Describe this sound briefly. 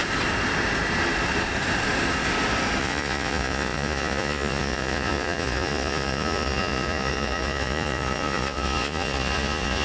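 Steady airport ramp noise: a continuous rumble and hiss with a steady high whine from jet aircraft parked on the stands.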